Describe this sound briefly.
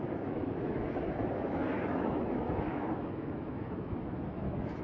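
Steady rushing noise of vapor venting around an RS-25 rocket engine on its test stand before ignition.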